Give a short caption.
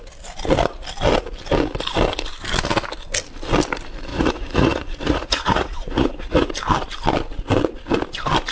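Thin clear ice bitten and chewed close to a clip-on microphone.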